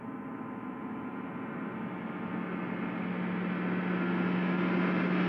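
Title-sequence soundtrack swell: a droning wash of sound with a steady low hum underneath, growing steadily louder and brighter.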